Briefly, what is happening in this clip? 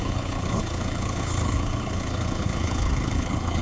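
Farm tractor's diesel engine running steadily while it pulls and drives a trailed bale wrapper.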